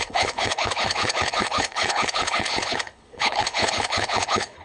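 M4-style airsoft electric gun firing a rapid, steady string of shots for about three seconds, then, after a short pause, a second burst of about a second.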